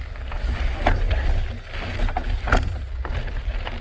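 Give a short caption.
Drop-bar mountain bike riding a rocky dirt trail: tyres crunching over gravel and rock, with quick knocks and rattles from the bike over bumps.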